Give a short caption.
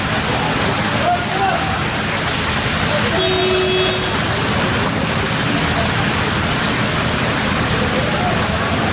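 Heavy rain pouring onto a wet asphalt road: a steady, dense hiss of drops hitting the surface.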